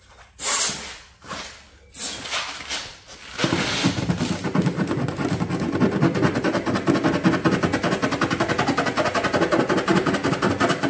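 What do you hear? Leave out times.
A handheld tool working along a key scratch in car paint: a few short separate bursts of noise.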